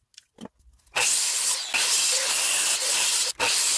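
Sliding compound mitre saw running and cutting through a wooden block: a loud, even hiss of motor and blade noise that starts about a second in, broken twice for an instant, after a couple of faint clicks.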